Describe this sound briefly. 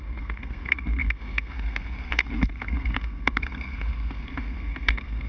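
Airflow over a hang glider in flight buffeting the glider-mounted camera's microphone: a steady low rumbling rush of wind.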